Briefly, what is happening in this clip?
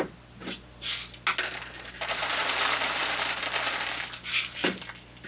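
Dry rice and popcorn kernels poured from a cup into a cardboard paper towel tube with a coiled aluminium foil insert, the grains pattering and hissing down the tube in several pours.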